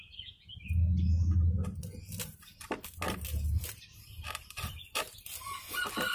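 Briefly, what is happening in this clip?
Kitchen knife slicing kernels off a corn cob.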